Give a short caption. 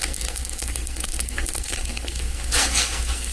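Freshly poured diet ginger ale fizzing in a glass, a fine continuous crackle of popping bubbles.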